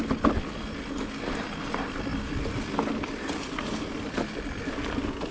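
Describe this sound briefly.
Mountain bike riding a rough dirt singletrack: tyres rolling over stones and roots, the bike knocking and rattling on the bumps.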